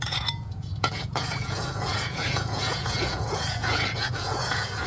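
Hot oil sizzling in a steel wok while a metal spatula stirs and scrapes around the pan. A couple of light metal clinks at the start, and the sizzling sets in about a second in.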